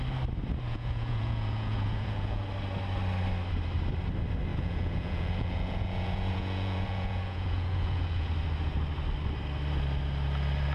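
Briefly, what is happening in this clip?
Sport motorcycle's engine, heard from the rider's seat, pulling hard through the gears.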